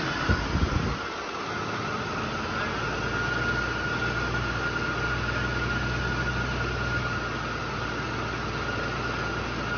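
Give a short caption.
Freshly rebuilt-in heavy-truck diesel engine idling steadily on its first run, sounding quiet and smooth, which the owner takes for a good motor with good compression.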